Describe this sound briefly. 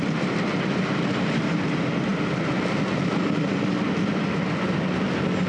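The steam-hauled train behind Peppercorn A1 Pacific 60163 Tornado passing beneath the bridge and running away down the line.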